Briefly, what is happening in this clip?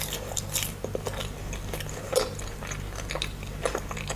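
Close-miked eating: bites crack through the hard chocolate coating of a banana-shaped bar, with chewing and scattered crisp crunches.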